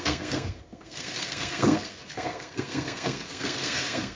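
Clear plastic packaging crinkling and rustling against cardboard as plastic-wrapped stroller parts are lifted out of a box, with a sharp knock a little under two seconds in.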